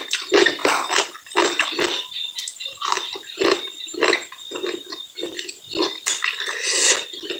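A person chewing crunchy food with the mouth closed, a steady rhythm of about two to three crunchy chews a second.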